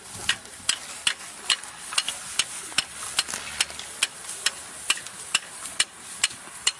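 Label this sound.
reaper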